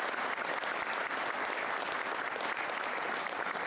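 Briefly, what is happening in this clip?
Audience applause.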